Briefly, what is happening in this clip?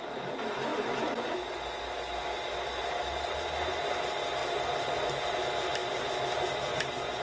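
Milling machine spindle turning slowly at about 170 RPM while a 20 mm twist drill bores into a metal block, making a steady mechanical running and cutting sound.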